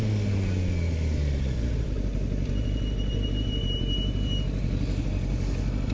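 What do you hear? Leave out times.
Sport motorcycle engine slowing down.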